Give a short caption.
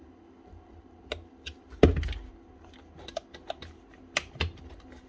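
Scattered sharp clicks and knocks of hand tools against the plastic housing of a cordless power tool being taken apart, a few of them louder, over a faint steady hum.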